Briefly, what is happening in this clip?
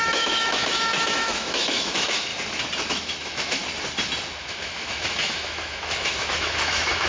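A passenger train's wheels clattering over rail joints as the carriages pass close.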